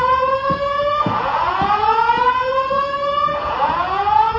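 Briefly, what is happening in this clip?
Fire alarm voice evacuation speakers on a Simplex 4100ES system sounding the whoop tone.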